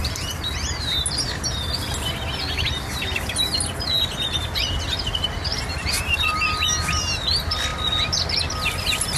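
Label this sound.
bird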